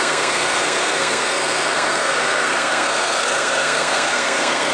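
Proforce 3125 portable generator's engine running smoothly at a steady speed, its carburetor freshly cleaned. The hum stays even throughout.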